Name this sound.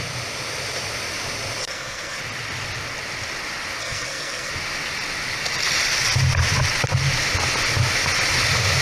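river rapids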